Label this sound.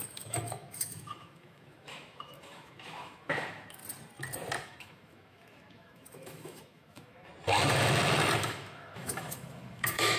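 sewing machine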